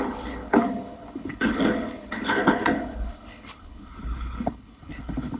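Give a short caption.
A budgerigar moving about inside a wooden nest box: irregular bursts of scratching and rustling with a few sharp knocks, such as claws and beak on wood and nest material.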